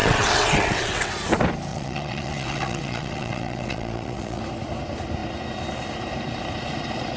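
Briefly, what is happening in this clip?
Engine of a large rotary snow blower working through deep snow, under a loud rushing noise.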